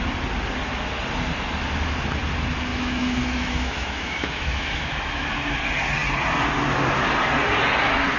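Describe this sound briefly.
City street traffic on wet roads.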